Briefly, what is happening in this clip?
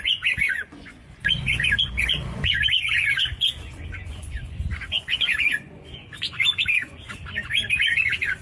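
Red-whiskered bulbul singing: short bursts of quick, chirping sweeping notes, phrase after phrase with brief gaps.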